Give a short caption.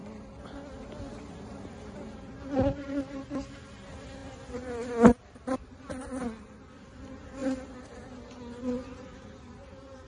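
Swarm of honeybees buzzing around a cluster on a brick wall: a steady hum.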